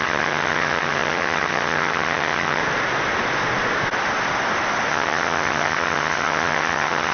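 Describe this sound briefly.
Steady rushing of flowing water, an even hiss that does not change.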